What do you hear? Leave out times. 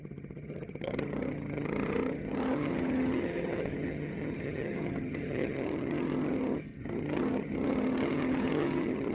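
Enduro dirt bike's engine revving up and down over and over as it is ridden over rough ground, heard close from the rider's helmet, with frequent sharp knocks and clatter from the bike over the bumps.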